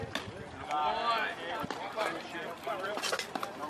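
A single sharp pop of a pitched baseball into the catcher's mitt about a third of a second in, followed by voices calling out on the field.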